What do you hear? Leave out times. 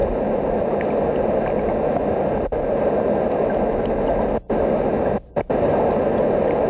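Fast-flowing river water rushing and gurgling: a steady watery noise that cuts out briefly several times.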